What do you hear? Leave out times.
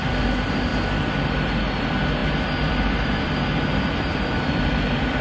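Class 91 electric locomotive powering up.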